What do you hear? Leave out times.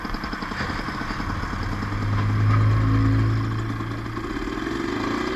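Small motorcycle engine running near idle, its pitch rising and falling several times as the throttle is blipped, with a few sharp knocks and clatters.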